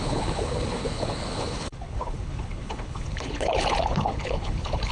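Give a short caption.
Light water lapping against a stony shoreline as a canoe is paddled away.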